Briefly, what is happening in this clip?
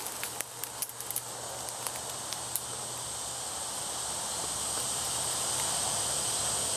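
Steady high-pitched drone of insects in the woods.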